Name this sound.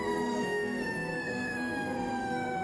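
siren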